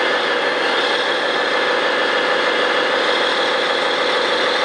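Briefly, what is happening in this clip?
Heavy diesel engine sound from the RC construction machines, running steadily.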